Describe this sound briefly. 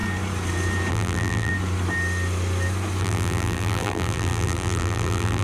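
Komatsu PC210 hydraulic excavator's six-cylinder diesel engine running steadily under digging load, a deep even hum.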